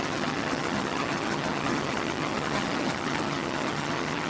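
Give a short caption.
Steady rushing of water tumbling down a forest stream's waterfalls, an even wash of noise that does not change.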